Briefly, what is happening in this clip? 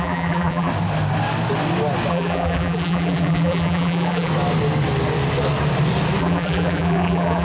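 Several van engines running hard together as a pack of vans races round a short oval track, a loud continuous mix of engine noise with no break.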